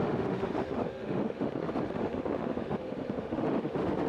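Small underbone motorcycle engine running at a steady speed while riding, with wind buffeting the microphone.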